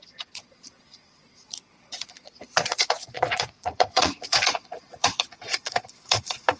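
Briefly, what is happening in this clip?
Plastic bottom cover of a Dell Inspiron 15 5567 laptop being pressed onto the chassis by hand: clusters of sharp clicks, snaps and rattles as its clips engage.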